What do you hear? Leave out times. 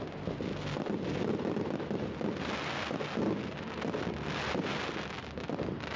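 Fireworks display going off.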